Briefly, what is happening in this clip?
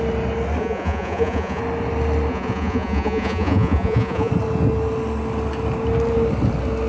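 JCB tracked excavator working, its diesel engine running steadily with a constant whine over it and occasional knocks.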